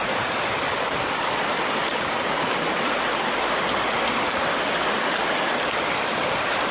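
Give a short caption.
Water splashing and running: a steady watery noise with small splashes scattered through it, changing in character a couple of times along the way.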